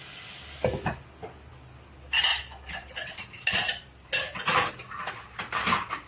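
Chicken pieces sizzling in oil in a frying pan, then a knock as a glass lid is set on the pan a little under a second in, after which the sizzle goes much quieter. Then a series of sharp clatters as plastic plates and cups are moved about in a dish rack.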